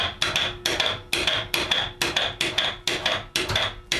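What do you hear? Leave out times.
Electric winch running, hoisting the coyote carcass against the hide held in the vise grips.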